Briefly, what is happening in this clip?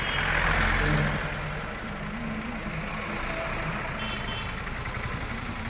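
Street traffic.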